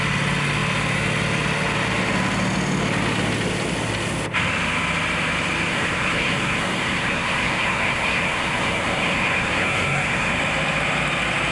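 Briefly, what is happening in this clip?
Heavy truck engines running steadily at a road-construction site, with a low, even pulsing.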